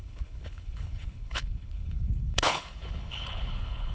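A single handgun shot about two-thirds of the way through, over a steady low background rumble.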